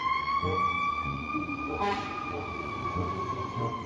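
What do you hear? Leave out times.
Fire truck siren winding up.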